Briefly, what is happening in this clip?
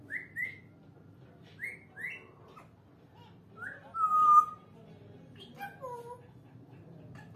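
African grey parrot whistling: a quick run of about six sharp clicking notes.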